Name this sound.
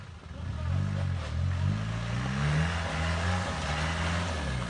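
off-road vehicle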